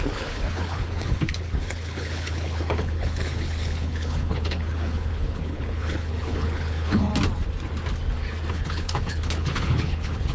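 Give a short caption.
Boat engine idling steadily, with wind on the microphone and water around the hull.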